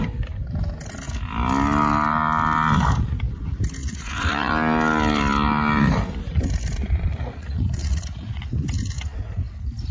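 Cape buffalo bellowing in distress while lions hang on it: two long drawn-out bellows, each about a second and a half, the second starting about four and a half seconds in.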